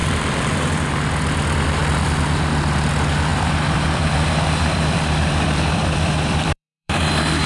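Light aircraft piston engines running steadily as the planes taxi on a grass airfield, with a low, even propeller hum. The sound cuts out for a moment about six and a half seconds in.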